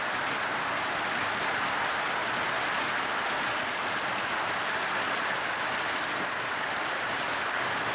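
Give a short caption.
Hailstones mixed with heavy rain pelting a timber deck and garden: a dense, steady clatter of countless small impacts.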